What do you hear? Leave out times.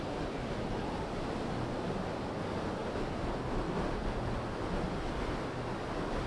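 Pacific surf breaking and washing up the sand in a steady rush, with a low wind rumble on the microphone.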